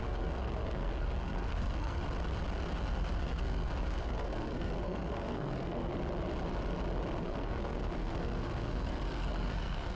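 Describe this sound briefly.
Loud, steady engine and machinery drone with a heavy low rumble, carrying the turbine and rotor noise of a helicopter as it approaches and lands on an offshore platform's helideck.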